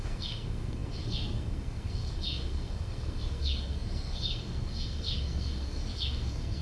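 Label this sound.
bird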